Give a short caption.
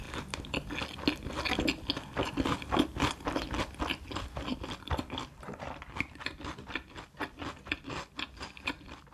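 Close-up crunching and chewing of a crispy fried Monte Cristo sandwich dipped in tteokbokki sauce.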